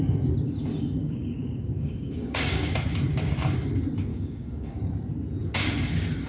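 A woodpecker drumming on wood in two bursts, a short one about two and a half seconds in and a longer one of about a second near five and a half seconds in, over a steady low rumble.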